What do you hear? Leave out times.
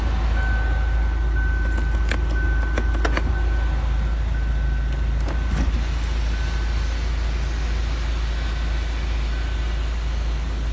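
Kia Sportage CRDi four-cylinder diesel idling, heard from inside the cabin as a steady low rumble, with a few sharp switch clicks.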